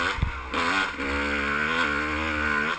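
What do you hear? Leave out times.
Yamaha YZ250 dirt bike engine revving up and down repeatedly as it is ridden, with a few sharp knocks now and then.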